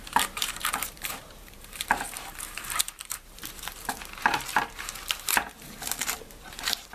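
Plastic protective film crinkling and crackling in irregular small snaps as it is picked at and peeled off a graphics card's fan shroud.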